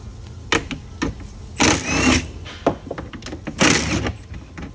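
Cordless ratchet running in two short bursts about two seconds apart, each with a rising whine, backing out the bolts of a plastic air filter housing cover. Short clicks and knocks of the tool and cover being handled come between the bursts.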